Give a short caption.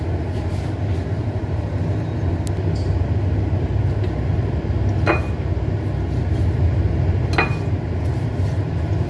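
A steady low hum, with a few sharp clicks of a knife blade striking a wooden cutting board as raw chicken breast is sliced.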